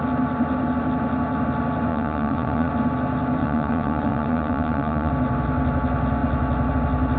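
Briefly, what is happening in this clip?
CNC machining center cutting grey cast iron with a long-reach vibration-damped boring bar turning at 616 RPM: a steady machine hum with several held tones.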